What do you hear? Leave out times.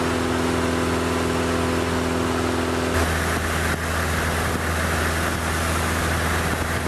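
Cessna 172 floatplane's piston engine and propeller running steadily in cruise, heard from inside the cabin.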